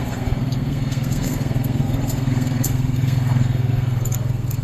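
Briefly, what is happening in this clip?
A small engine running steadily with an even low hum.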